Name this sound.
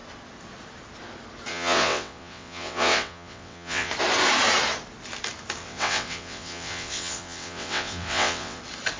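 stretch wrap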